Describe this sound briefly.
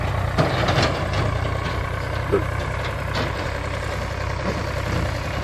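Diesel farm tractor engine running steadily as it drives across a ploughed field towing a trailer.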